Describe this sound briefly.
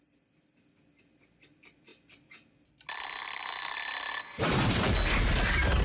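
Horror-film soundtrack.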